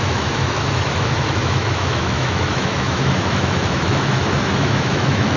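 Steady rush of a mountain waterfall and its rocky stream: an even noise of falling and running water without breaks.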